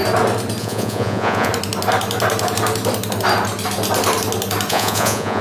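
Pneumatic carving chisel chattering against sandstone, a fast, even run of small impacts that grows louder in uneven patches as the tip bites into the stone.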